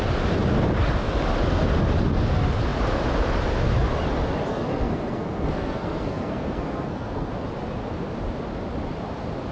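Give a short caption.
Ocean surf washing steadily.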